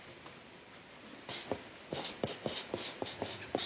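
Pen writing on a pad of paper: after a quiet first second, a quick run of about ten short pen strokes.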